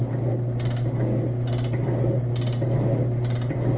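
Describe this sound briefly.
Ammco 7-inch metal shaper running through a roughing cut.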